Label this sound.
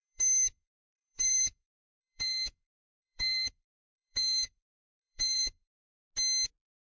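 countdown timer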